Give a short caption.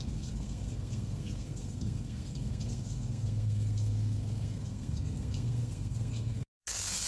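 Flour-coated shishamo frying in hot oil in a pan.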